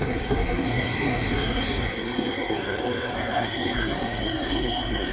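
Northern CAF Civity multiple unit moving slowly on curved track, its wheels squealing in several steady high-pitched tones over a low, continuous rumble from the train.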